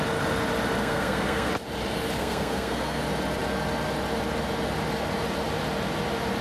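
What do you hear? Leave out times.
Diesel engine of a 1998 Volvo Neobus 405GZ city bus running, heard from inside the passenger cabin.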